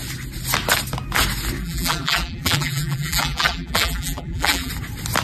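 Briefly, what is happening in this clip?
Oracle card deck being shuffled by hand.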